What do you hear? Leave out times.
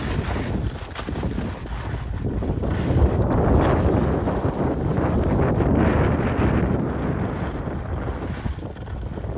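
Wind rushing over the microphone with skis scraping and hissing over packed snow during a ski run.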